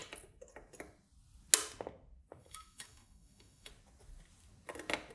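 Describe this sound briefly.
Flush side cutters snipping excess capacitor leads off a soldered circuit board.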